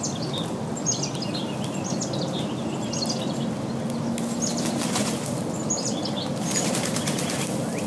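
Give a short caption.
Small birds chirping now and then, short high calls that fall in pitch, over quiet outdoor background noise.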